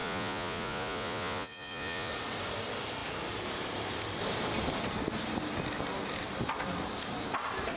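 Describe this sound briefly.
Lisbon street tram running on its rails, heard from on board as a steady rolling rumble and rattle.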